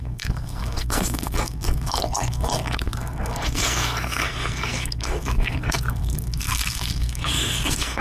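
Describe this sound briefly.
Close-miked biting and chewing of crispy fried chicken coated in thick spicy sauce: irregular crunches of the fried crust between stretches of chewing.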